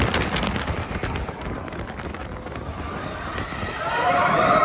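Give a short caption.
Expedition Everest roller coaster train running on its track: a heavy rumble and clatter with wind buffeting the microphone.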